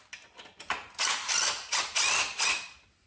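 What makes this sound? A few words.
cordless drill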